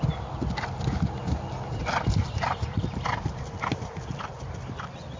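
Horse's hoofbeats on grass turf as it lands from a small jump and canters on: a run of strides, the loudest about two seconds in, fading near the end.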